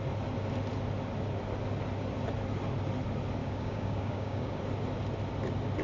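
Steady low hum of room background noise, with a few faint light ticks as a small carving knife cuts through pumpkin rind, most of them near the end.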